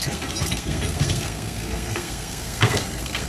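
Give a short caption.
Diesel engines of an excavator and dump trucks running steadily.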